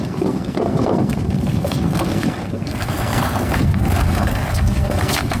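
Sea water lapping around a bamboo raft, with scattered knocks of the bamboo poles and wind rumbling on the microphone, which grows louder about three and a half seconds in.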